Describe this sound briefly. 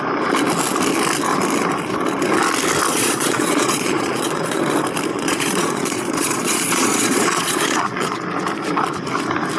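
RipStik caster board rolling over a concrete sidewalk: a continuous rough rolling rumble with many small clicks and rattles.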